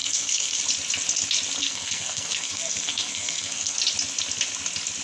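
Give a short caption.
Banana-flower and chana dal vadais deep-frying in hot oil: a steady sizzle full of small crackles and pops as the batter bubbles hard in the oil.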